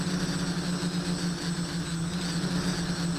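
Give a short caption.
SK450 quadcopter's four Sunnysky 980 kV brushless motors and propellers buzzing steadily up close, heard from the craft itself in flight.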